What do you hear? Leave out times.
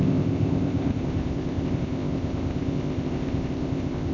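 Steady cabin noise of an Airbus A320-family airliner in flight, heard inside the cabin: an even, low rush of jet engines and air streaming past the fuselage.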